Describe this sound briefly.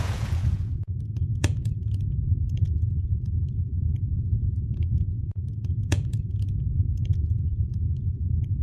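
Wood fire burning in a rocket mass heater's feed tube.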